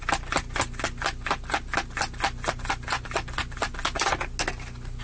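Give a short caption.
A deck of tarot cards being shuffled in the hands.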